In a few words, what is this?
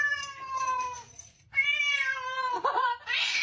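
cat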